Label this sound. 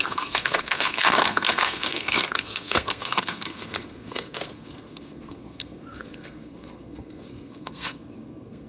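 card pack wrapper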